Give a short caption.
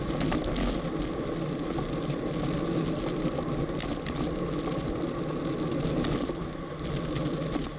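Wind rushing over an action camera's microphone and tyre noise from a road bicycle riding in a fast racing bunch.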